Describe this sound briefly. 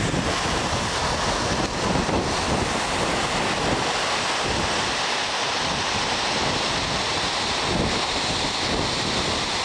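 Steady rush of a tall waterfall close up, falling water and spray, with wind and spray buffeting the microphone in low rumbling gusts.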